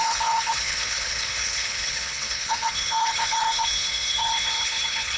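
Morse code (CW) received on a homebrew Herring Aid 5 receiver and played through a Radio Shack extension speaker. A single tone is keyed in dots and dashes over receiver hiss, with a pause of about two seconds after the first burst. A faint steady high whistle comes in about three seconds in.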